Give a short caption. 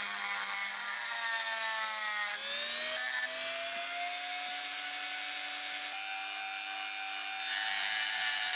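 Handheld rotary tool spinning a pink grinding stone against a rusty steel screw head and frame. The motor whine sags and recovers in pitch again and again as the stone is pressed on and eased off.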